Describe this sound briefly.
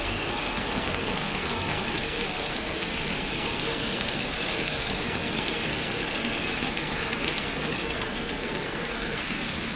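N-gauge model freight train, hauled by a C62 steam locomotive model, running steadily on sectional track: a continuous whirr of the small wheels and the model's motor.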